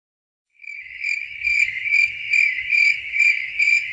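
A cricket chirping in a steady, even rhythm, about two high chirps a second, starting about half a second in, over a faint low rumble.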